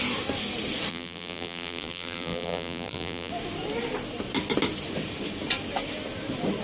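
Potato and eggplant pieces sizzling in hot oil in a metal pan as they are stirred with a spatula, at the sautéing stage of a curry. A few sharp clicks break through the sizzle, two in quick succession a little after the middle.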